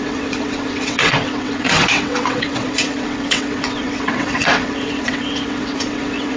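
Sharp plastic clicks and cracks, about half a dozen, the loudest a cluster a little over one and a half seconds in, as a small plastic 12 V computer cooling fan is pulled apart by hand and its hub and blades come free of the frame. A steady low hum runs underneath.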